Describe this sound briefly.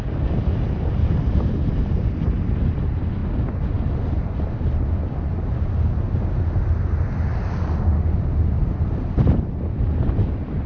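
Wind buffeting a GoPro's microphone on a moving car, a steady low rumble of wind and road noise.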